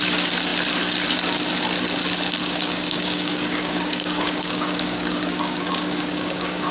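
Hot oil in an electric deep fryer sizzling and crackling hard around a basket of frozen breaded potato-and-cheese balls just lowered in, easing off a little over the seconds. A steady low hum runs underneath.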